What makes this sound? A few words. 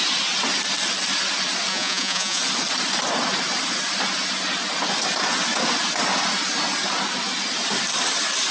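hiss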